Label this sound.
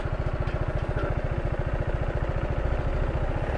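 motorcycle engine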